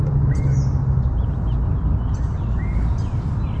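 Low steady hum of a boat's electric trolling motor that cuts off about a second in, over a continuous low rumble, with a few faint bird chirps.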